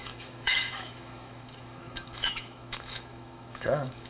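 A metal fork clinking and scraping against a plate while cutting a crispy fried waffle: one sharp clink under a second in, then a few softer clicks.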